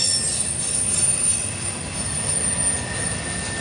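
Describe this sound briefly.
Freight train of gondola cars rolling past: a steady rumble of steel wheels on the rails, with long high-pitched squeals from the wheels that hold and drift through the passage.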